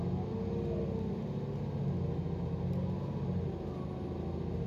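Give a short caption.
Heuliez GX127 bus heard from inside the cabin, engine and road noise running steadily.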